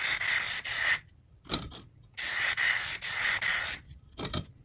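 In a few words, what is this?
spray can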